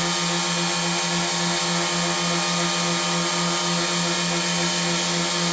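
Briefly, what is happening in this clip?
Wood lathe motor running at a steady speed with a constant hum, spinning a wooden knife handle while a wire is pressed against it to friction-burn decorative rings.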